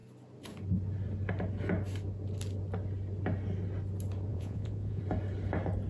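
A sharp knife slicing puff pastry into diagonal strips on a parchment-lined metal baking tray. It makes faint, short clicks and scrapes, about one or two a second, as each cut goes through, over a faint steady low hum.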